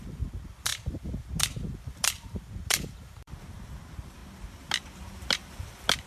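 Sharp knocks of a length of wood striking the top of a wooden stake, driving it into the ground: four blows about two-thirds of a second apart, a short pause, then three more.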